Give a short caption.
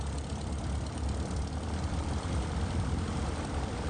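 Robin DR400 light aircraft's piston engine being started.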